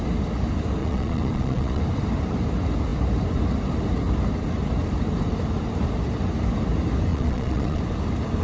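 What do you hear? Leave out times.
Water pouring over a weir into a foaming plunge pool: a steady, unbroken rush with a deep rumble underneath.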